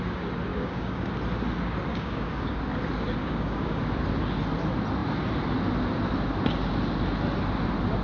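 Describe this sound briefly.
Outdoor background noise: a steady low rumble under a faint hiss.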